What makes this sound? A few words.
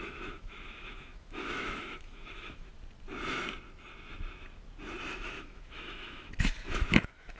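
horse breathing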